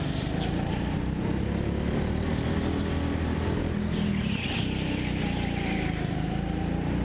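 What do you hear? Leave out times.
Racing go-kart engine running hard under throttle, heard onboard, its pitch dipping and climbing again as the kart goes through the turns.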